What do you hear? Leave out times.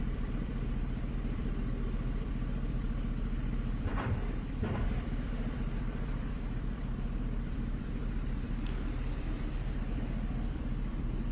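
Steady drone of a vehicle engine running.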